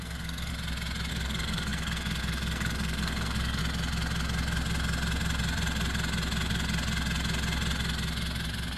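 Mitsubishi Montero Sport turbodiesel idling steadily, heard at the tailpipe of a straight-through exhaust with the muffler deleted and a Borla tip fitted.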